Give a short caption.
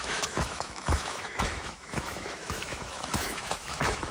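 A hiker's boot footsteps on a wet, rocky trail.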